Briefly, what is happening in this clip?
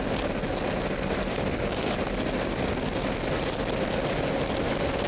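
BMW car's engine heard from inside the cabin, running hard at speed with wind and tyre noise.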